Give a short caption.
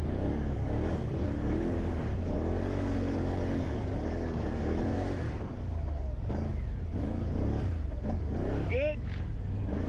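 A Can-Am utility ATV's engine running hard under race throttle over a rough trail, its revs rising and falling constantly as the rider accelerates, backs off and takes the turns.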